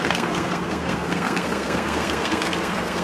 equipment used: Nagra Ares MII
National flags flapping in the wind outside the Stade Olympique
QC, Canada, June 2008